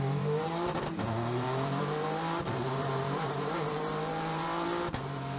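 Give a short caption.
Twin-turbo Honda J35 V6 of a mid-engined, all-wheel-drive Acura TLX GT hill-climb car, heard from inside the car under hard acceleration.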